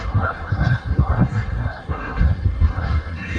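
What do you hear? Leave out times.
A flock of birds calling, many short overlapping calls at once.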